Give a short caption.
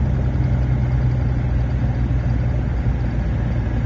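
SMA diesel engine and propeller of a Cessna 182, heard from inside the cockpit, running steadily at reduced power through the final approach, touchdown and landing roll.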